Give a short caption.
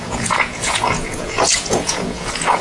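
Close-up eating sounds of chicken curry and rice eaten by hand: wet chewing and smacking with many small mouth clicks, and squelching of rice being mixed into the curry with the fingers. A few louder, longer noisy sounds come several times through.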